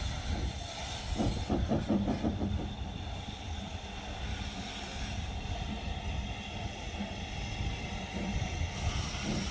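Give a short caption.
Narrow-gauge steam locomotive No. 190 Lyd pulling away with its train.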